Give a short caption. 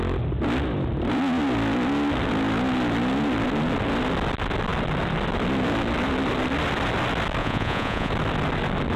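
Motocross bike engine heard close up from the bike itself, loud and revving up and down repeatedly as it is ridden hard around a dirt track.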